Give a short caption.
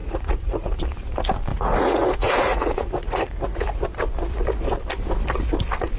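Close-miked eating of saucy braised pork intestine rings: biting and chewing heard as a steady run of small wet mouth clicks and smacks, with a few louder bites.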